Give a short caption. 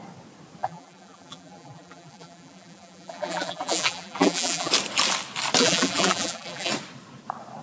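Footsteps and shuffling over dry leaves, twigs and loose stone rubble.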